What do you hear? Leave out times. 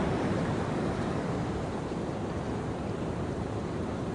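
Ocean surf ambience: a steady wash of waves.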